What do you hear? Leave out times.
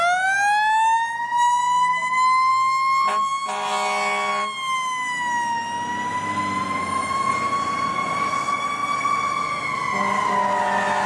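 A fire engine's Federal Q mechanical siren winds up, coasts down and is wound up again several times in long rising and falling glides.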